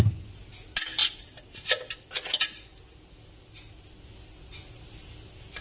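A metal spoon clinking against a drinking glass about six times in quick succession as a scoop of ice cream is added to a milkshake, after a soft low thump at the start. A few faint ticks follow.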